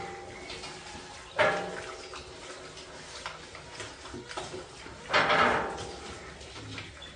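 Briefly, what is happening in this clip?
Piglets feeding at a hopper feeder with a metal frame.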